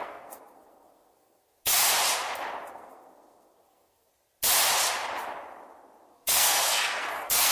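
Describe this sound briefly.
Eight AR-15 rifle shots, each a sharp crack with a long echoing tail.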